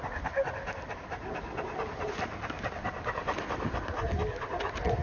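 English setter panting faintly in quick, even breaths, with a low rumble near the end.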